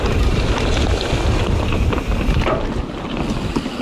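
Wind buffeting the microphone of a rider on an electric mountain bike, with a steady low rumble and frequent short clicks and rattles from the bike over rough trail.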